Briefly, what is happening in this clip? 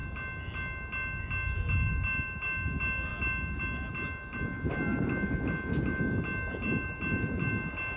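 Freight cars rolling past at a grade crossing: a steady rumble of steel wheels on rail.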